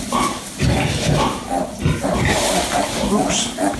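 A farrowing Gloucester Old Spot sow giving a series of short, low grunts at irregular intervals.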